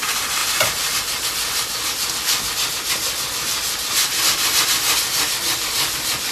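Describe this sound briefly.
Scrub sponge rubbing steadily back and forth over a glass-ceramic electric stovetop coated in cleaning paste, working off grime softened by the soak.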